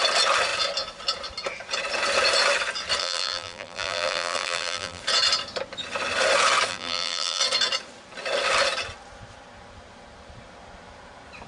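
Over-80-year-old Brill push reel lawn mower cutting grass: the spinning reel blades make a whirring, ratcheting sound in a series of pushes about a second long each, stopping about eight and a half seconds in.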